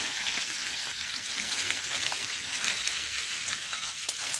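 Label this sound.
corn leaves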